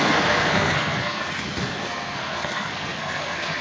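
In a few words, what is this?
street ambience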